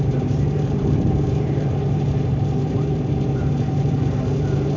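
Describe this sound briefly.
A ferry's engine running steadily under way: a constant low drone with a few steady hum tones in it.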